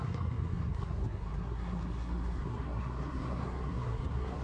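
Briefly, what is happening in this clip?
Steady low rumble of wind and road noise from riding a two-wheeler through town streets, with a faint steady engine hum.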